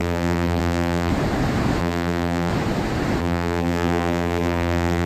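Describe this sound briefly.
Muddy floodwater surging through a hill-torrent drain swollen by heavy rain: a steady, loud rush of churning water.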